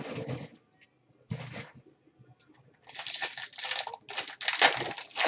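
A 2015 Panini Prizm baseball card pack's foil wrapper being torn open and crinkled by hand: two short rustles, then about three seconds of steady crinkling and tearing in the second half.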